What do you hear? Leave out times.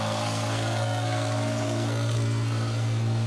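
Boat engine running steadily.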